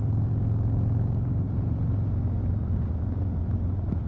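Harley-Davidson Fat Boy 114's Milwaukee-Eight 114 V-twin with Vance & Hines Eliminator 300 exhaust running at a steady cruise: an even, deep rumble.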